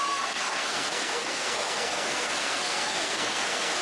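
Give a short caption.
Spectators cheering and shouting in an echoing indoor swimming-pool hall: a steady roar of many voices, with a few louder single shouts rising above it.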